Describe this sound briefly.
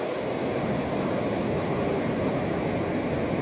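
Ocean surf breaking offshore and washing up a flat sandy beach.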